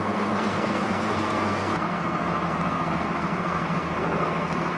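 Motorboat engines running steadily at low speed, a constant hum with a steady pitch; the hum shifts to a slightly different tone about one and a half seconds in.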